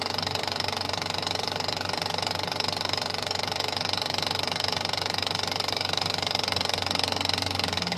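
Film projector running: a steady, rapid mechanical clatter over a hum. It stops right at the end.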